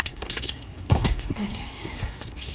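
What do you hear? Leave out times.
Keys jangling, amid clicks, knocks and rubbing from a handheld phone being moved about in a car.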